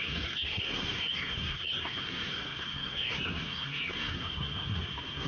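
Water running and splashing steadily from the pond's overflow chute, with scattered short high chirps over it.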